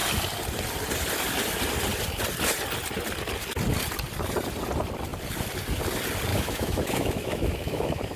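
Mountain bike rolling down a forest singletrack: tyres crackling over dry fallen leaves and the bike rattling, with steady wind rushing over the handlebar-level microphone.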